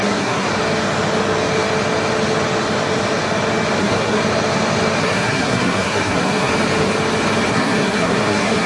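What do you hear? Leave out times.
Steady drone of flight-line machinery running, a hum with a higher whine held over it, most likely the ground power cart or auxiliary power supplying the parked helicopter.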